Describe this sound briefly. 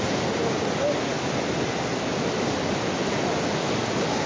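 Ganges river rapids rushing steadily: a constant, even wash of whitewater noise.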